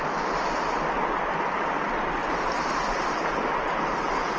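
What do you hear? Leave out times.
Steady rush of fast-flowing river water running through a riffle.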